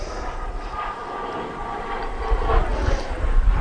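An airplane passing overhead: a steady engine rumble with a faint whine, growing louder toward the end.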